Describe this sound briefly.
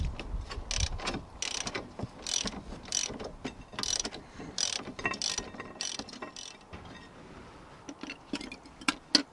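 Socket ratchet clicking in repeated strokes as the 16 mm bolts holding a Mini Cooper R55's rear brake caliper carrier are undone.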